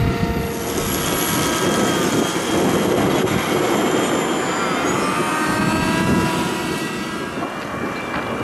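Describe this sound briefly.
Radio-controlled model airplanes flying overhead, their motors and propellers running with a pitch that rises and falls as they throttle and pass by.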